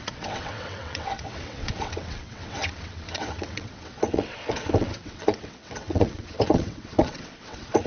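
Insulated copper wire being wound by hand onto a 35mm plastic film can, pulled off a spool on a wooden stand: faint rubbing with scattered small clicks, turning about halfway in into a regular rhythm of short rubbing strokes, two or three a second, as the can is turned.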